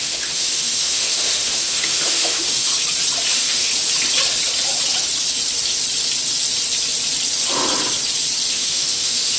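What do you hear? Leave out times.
Pollack fillets sizzling as they brown in olive oil in a skillet.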